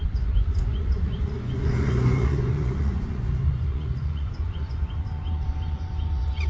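Low, steady rumble of street traffic, swelling as a vehicle passes about one and a half seconds in. A regular series of short, faint high chirps runs through it, and a held two-note tone sounds for about two seconds just past the middle.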